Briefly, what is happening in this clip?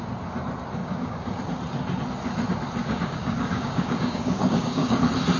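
A steam locomotive hauling a train of goods vans past at close range.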